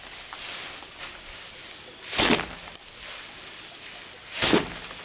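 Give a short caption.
Bundles of harvested rice stalks being beaten by hand against a threshing frame to knock the grain loose.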